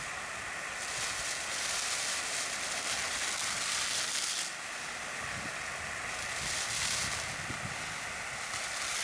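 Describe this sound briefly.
A 21-gallon compressed air foam system (CAFS) discharging foam through a hose nozzle: a steady rushing hiss with a high tone running through it, and wind buffeting the microphone at times.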